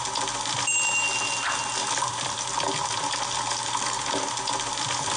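Chicken curry sizzling steadily in an open pressure cooker as its gravy cooks down. Two short metal clinks come about a second and one and a half seconds in.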